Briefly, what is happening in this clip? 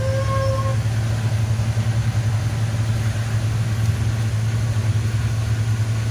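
Steady low machine hum.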